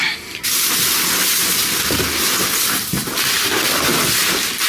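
Plastic wrapping and cardboard rustling and scraping as a hand digs through a box of packed chair parts. It starts about half a second in and goes on steadily, with uneven crackles.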